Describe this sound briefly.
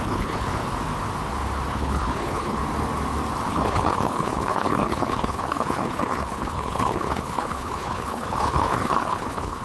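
Heavy rain pouring steadily onto pavement and a wet city road, with the low rumble of cars passing on the wet road now and then.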